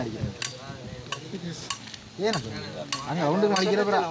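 Indistinct voices talking, loudest in the second half, over a light click about every two-thirds of a second.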